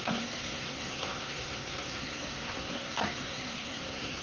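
French-fry potato sticks deep-frying in oil in a pan: a steady sizzle near the end of their first fry. A faint sharp tap comes just after the start and a louder one about three seconds in, as chopsticks knock the pan while fries are lifted out.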